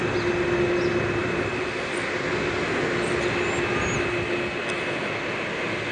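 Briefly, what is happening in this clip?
Street traffic passing on a busy city boulevard.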